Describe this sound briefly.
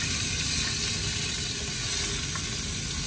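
Fish frying in oil in a pan on a portable gas stove, a steady sizzle.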